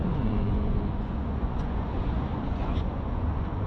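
A steady low rumble of road traffic, with a couple of faint ticks.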